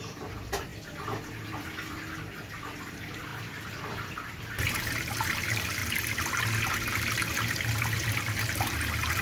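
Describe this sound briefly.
Haier top-load automatic washing machine emptying.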